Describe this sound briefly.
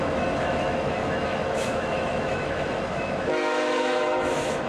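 Diesel freight locomotives of a BNSF coal train rolling past with a steady rumble of engines and wheels.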